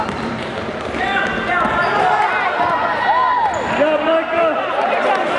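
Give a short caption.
Basketball play on a hardwood gym floor: the ball dribbling, short high sneaker squeaks, and players and spectators calling out and talking throughout, echoing in a large gym.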